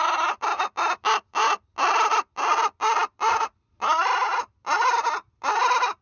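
A hen squawking loudly and over and over, more than a dozen harsh calls: a long rising call to start, a quick run of short ones, then longer calls about every half second. It is the loud protest of a hen that needs to lay while the nest boxes are taken.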